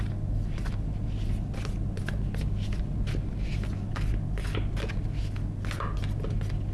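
Scattered light taps and clicks at an irregular pace over a steady low hum, with one clearer tap about six seconds in.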